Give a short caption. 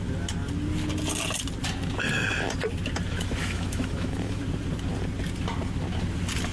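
A steady low mechanical hum runs throughout, with scattered small clicks and rustles of things being handled.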